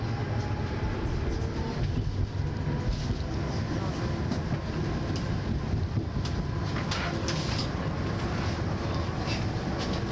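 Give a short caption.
Inside a moving electric tram: a steady low running rumble.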